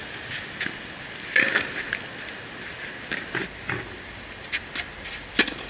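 Tennis balls struck with a racket during ball-machine drills: two sharp hits, the first about 1.4 s in and the loudest, the second near the end, with fainter ticks in between.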